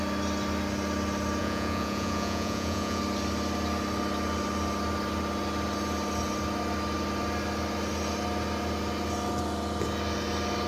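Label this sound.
engine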